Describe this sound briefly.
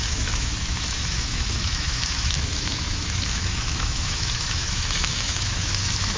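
Frog legs frying in hot butter and oil on a grill, a steady sizzle.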